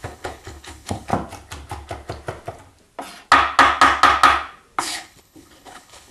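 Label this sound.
knife chopping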